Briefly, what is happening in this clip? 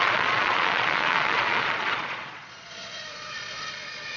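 A cricket crowd applauding.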